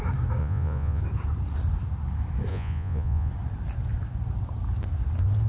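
A Belgian Malinois trotting and hopping at heel on grass, with faint panting and light footfalls, over a steady low rumble.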